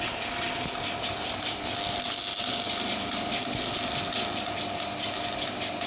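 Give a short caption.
Rolling shutter motor running through its gear train, a steady whine with fast ticking from the gears.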